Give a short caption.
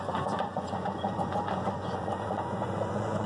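Caterpillar D6R crawler dozer's diesel engine running under load, with a steady clatter from its steel tracks as it pushes dirt.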